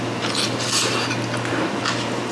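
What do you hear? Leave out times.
Close-up mukbang eating sounds of hot sundae gukbap: a string of short chewing, slurping and breathing-out noises over the hot soup.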